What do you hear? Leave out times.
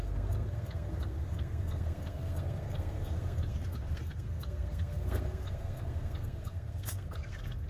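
International semi truck's MaxxForce 13 diesel engine running as the truck drives slowly, heard inside the cab: a steady low rumble with scattered light clicks and rattles.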